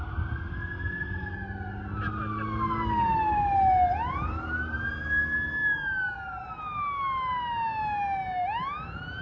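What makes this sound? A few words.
siren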